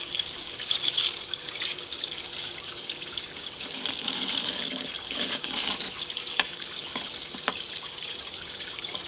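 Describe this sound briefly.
Water trickling steadily in a thin sheet down a homemade Miller table that is separating black sand and gold from lighter material.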